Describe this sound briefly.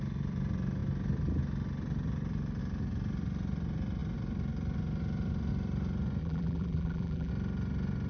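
Lucla TX10 mini excavator's engine running steadily as the machine tracks across a gravel yard.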